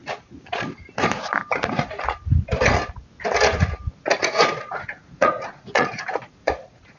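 Short irregular scrapes and knocks, one to two a second, of hand work in dry, stony ground and rubble.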